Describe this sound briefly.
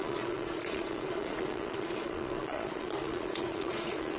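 Wooden spoon stirring a thick curry with peas in a stainless steel pot: soft scrapes and scattered light taps against the pot and the liquid sauce, over a steady low hum.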